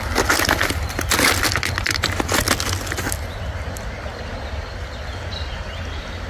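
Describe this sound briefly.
Rounded river stones clacking and pebbles crunching as they are handled on a stony beach.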